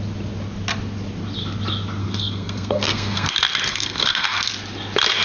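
Pepper mill grinding in rapid clicks from about two and a half seconds in, over a steady low hum that stops soon after.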